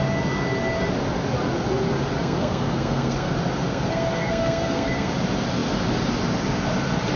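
TTC Flexity streetcar at an underground station platform: a steady, loud rumble and hum with faint whining tones that come and go.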